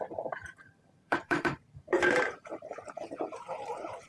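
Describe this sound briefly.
A hand squishing and stirring thick egg and gram-flour batter with sliced onions in a plastic bowl: irregular wet squelching.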